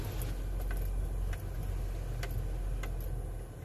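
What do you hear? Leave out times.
Car engine idling, a steady low rumble heard from inside the closed cabin, with a few faint clicks.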